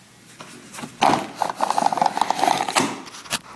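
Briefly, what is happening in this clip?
A buckle being worked.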